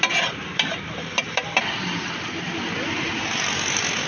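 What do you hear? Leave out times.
Metal spatulas scraping and clacking on a large iron tawa as egg fries and sizzles on it.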